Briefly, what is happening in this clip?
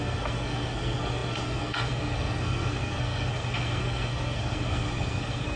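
Phone handling noise.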